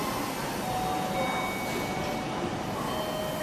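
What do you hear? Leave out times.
Several Meitetsu express trains, 1000-series Panorama Super and 2200-series, running into a station platform, their running noise layered together. A few faint steady tones come and go over it.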